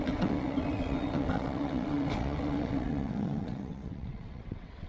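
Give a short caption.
Freightliner M2 Pak-Mor rear-load garbage truck at work.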